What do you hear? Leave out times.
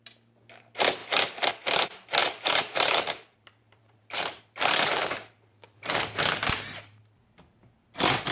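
Cordless impact driver hammering in a series of short bursts, each a rapid rattle, with a low motor hum under some of them, as it backs out the bolts holding a power seat's frame.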